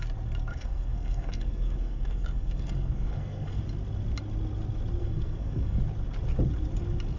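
Toyota Hilux pickup driving slowly over a muddy, rutted woodland track, heard inside the cab: a steady low engine and tyre rumble with scattered small knocks and clicks from the truck jolting over the ruts.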